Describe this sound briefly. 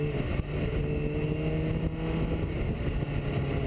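Motorcycle engine running on the road, its pitch rising and falling with the throttle and gear changes through the bends, over steady wind rumble.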